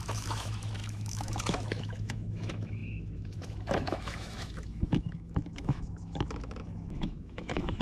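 A bass being landed beside a plastic kayak: water splashing and a string of sharp knocks from the landing net and gear against the hull. A steady low hum runs under the first half and stops about halfway through.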